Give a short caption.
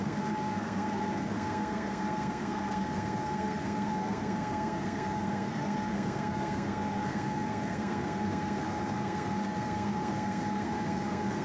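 Boeing 787-9 cabin noise heard from a window seat over the wing during climb-out: the steady drone of its Rolls-Royce Trent 1000 turbofans and the rush of air, with a steady high tone over the low rumble.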